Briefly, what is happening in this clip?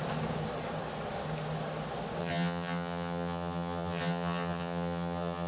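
Distant fireworks shells bursting.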